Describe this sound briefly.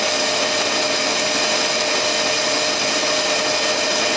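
Metal lathe turning down a steel shaft.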